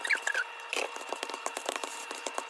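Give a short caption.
Metal chopsticks clicking and scraping against a paper instant-noodle cup as sauced noodles are stirred: many quick light clicks with a few sharper knocks. A faint steady hum sits underneath.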